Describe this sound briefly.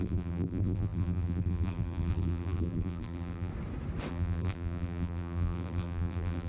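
Hard wheels of a loaded flatbed hand cart rolling over asphalt, a continuous rough rumble with scattered rattling clicks.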